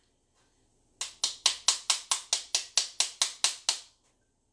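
A spoon smacking the back of a halved pomegranate held over a bowl, knocking the seeds loose: a fast even run of sharp taps, about six a second, starting about a second in and lasting almost three seconds.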